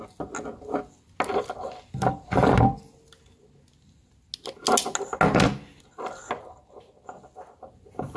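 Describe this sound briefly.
Rustling, scraping and clicking of a car-stereo wiring harness handled close up, as insulated wires and plastic connectors are rubbed and pushed together. Several louder knocks stand out among the quieter rustling.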